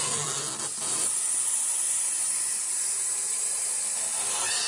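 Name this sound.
faucet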